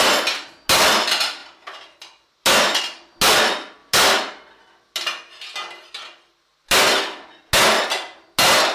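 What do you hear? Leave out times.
Hand hammer beating a steel helmet plate over a stake held in a vise.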